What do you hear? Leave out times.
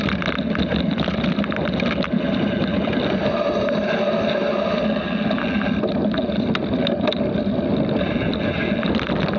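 Cyclocross bike ridden fast over bumpy grass: a steady rush of wind on the action camera's microphone with frequent sharp rattles and knocks as the bike jolts over the ground.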